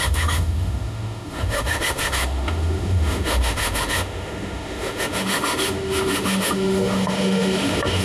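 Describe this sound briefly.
Hand hacksaw cutting through a pipe fitted on a wooden stick: rasping bursts of saw strokes with pauses between them.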